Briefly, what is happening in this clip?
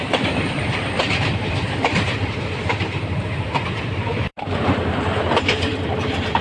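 Diesel locomotive running along the track, a steady rumble with the wheels clattering over the rails.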